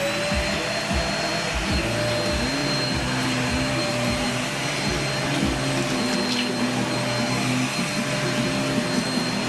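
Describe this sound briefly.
Bagless upright vacuum cleaner switching on.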